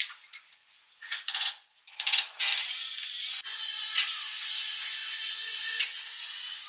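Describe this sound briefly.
Short scrapes and taps of a hand tool working wooden stair trim.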